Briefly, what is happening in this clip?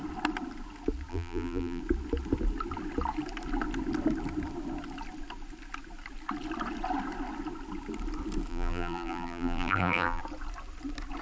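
Water heard underwater through a GoPro Hero Silver's waterproof housing: a muffled, steady low rumble of moving water.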